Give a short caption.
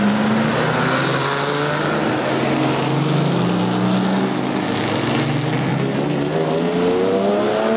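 Historic racing car engines idling and being blipped again and again, the revs rising and falling in quick swoops, as a car pulls away.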